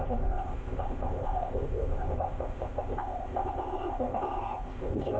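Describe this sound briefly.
Chickens clucking, a steady stream of short calls in quick succession.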